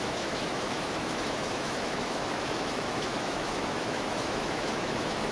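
Heavy rain falling, a steady even hiss that does not let up.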